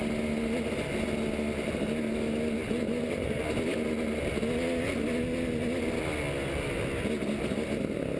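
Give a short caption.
Yamaha dirt bike engine running under the rider, its pitch rising and falling over and over as the throttle is opened and closed on rough, rocky ground.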